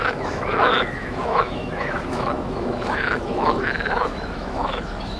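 A chorus of animal calls: many short calls that rise and fall in pitch, several a second and overlapping one another.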